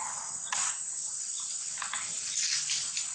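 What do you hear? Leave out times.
Dry leaf litter crackling and rustling in scattered sharp snaps as young macaques scuffle on it.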